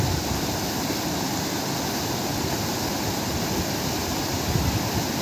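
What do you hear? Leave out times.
River rapids: water rushing over rocks, a steady, even rush of noise.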